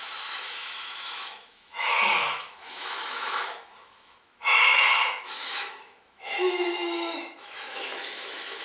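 A person breathing hard and hissing through pursed lips against the burning sourness of extreme sour candy in the mouth: about seven loud, noisy breaths with short gaps, two of them carrying a brief strained moan.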